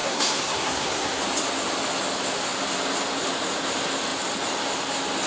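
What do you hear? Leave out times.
TaylorMade Burner 9.5° driver striking golf balls off a tee.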